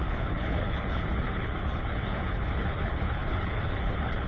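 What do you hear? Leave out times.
2015 Yamaha YZF-R1M's crossplane inline-four running steadily at cruising speed through an Akrapovic slip-on exhaust with an MJS link pipe and factory headers.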